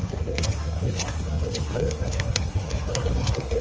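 Outdoor beach ambience: a steady low rumble with faint, indistinct voices and scattered light clicks.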